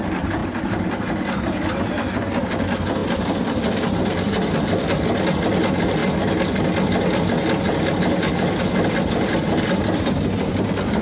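Deutz MTZ 320 vintage tractor's diesel engine idling steadily, with an even, rapid knocking beat.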